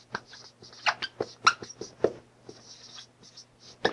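Dry-erase marker writing on a whiteboard: a run of short scratchy strokes, with a few louder, sharper ones between about one and two and a half seconds in, over a faint steady room hum.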